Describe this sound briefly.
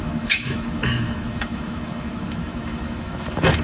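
Metal ticks and clicks of a long hex key working in the front screws of a CPS TRS21's crankcase as they are unscrewed: a few sharp, separate ticks.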